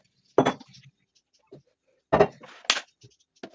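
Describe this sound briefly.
Three sharp knocks as plastic pickle jars are handled on a stone countertop.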